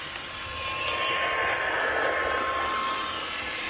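Model railway spoil train rolling along the track, heard from a camera riding on the cars: a steady rolling rumble of wheels on rails that swells in the middle, with a faint regular ticking of about four clicks a second and a thin steady tone.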